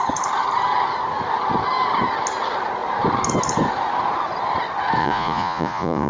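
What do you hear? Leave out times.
A flock of common cranes calls without a break in a dense honking chorus.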